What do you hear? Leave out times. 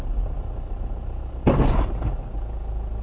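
Car driving as heard by a dashcam: a steady low road and engine rumble.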